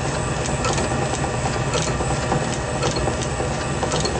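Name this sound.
lathe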